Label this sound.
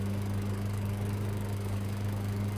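lawnmower engine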